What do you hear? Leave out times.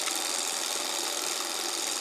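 Tiny alcohol-fired Stirling engine running fast: a steady, even mechanical clatter from its spinning flywheel, crank and pistons.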